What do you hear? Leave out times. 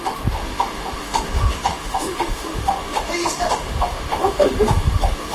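A desktop 3D printer at work.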